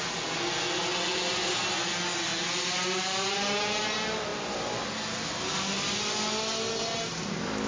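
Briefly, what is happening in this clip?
Several two-stroke pocket bike (minimoto) engines racing at once, their pitch rising and falling as they accelerate and ease off.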